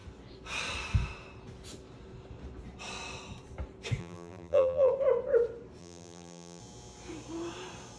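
A man breathing heavily with emotion, with breathy gasps and exhales. About five seconds in come a few short, broken vocal sounds, like choked sobs.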